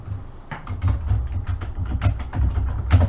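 Typing on a computer keyboard: an irregular string of key clicks with dull thuds under them.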